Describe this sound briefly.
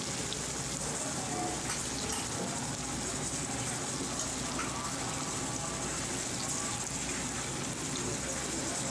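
Oil in a kadai sizzling steadily as mixed-dal pakoda batter deep-fries.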